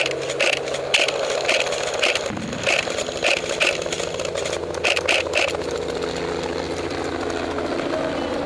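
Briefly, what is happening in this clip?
Light helicopter flying overhead: a steady engine and rotor drone.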